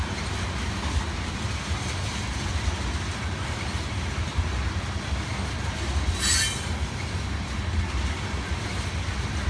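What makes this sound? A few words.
freight train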